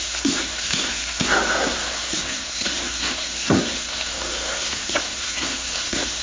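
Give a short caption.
Snow shovel scraping across an icy concrete driveway.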